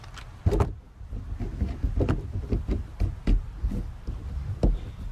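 Hard plastic clicks and knocks as a Yak Attack kayak rod holder is fitted onto its ball mount on the canoe gunwale and its arm handled and tightened. There is a sharp knock about half a second in, then a run of small clicks and rattles.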